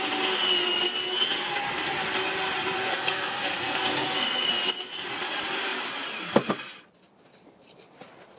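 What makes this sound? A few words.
drill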